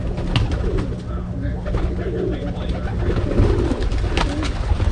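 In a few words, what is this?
pigeon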